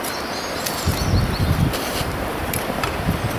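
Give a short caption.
Small kindling fire crackling as dry split sticks are laid onto it, with a few sharp snaps and light wooden clicks.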